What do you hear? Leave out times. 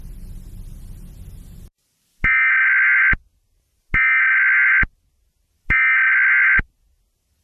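Emergency Alert System tones.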